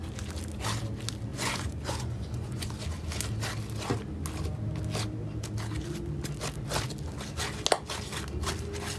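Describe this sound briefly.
Pink cloud slime mixed with instant snow being kneaded and stretched by hand: a run of irregular crackles, ticks and soft tearing sounds as the fluffy slime pulls apart.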